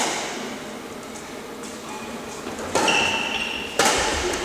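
Badminton racket strikes on a shuttlecock: three sharp hits, one at the start, one about three seconds in and one about four seconds in, each echoing around a large sports hall. A brief high squeak follows the second hit.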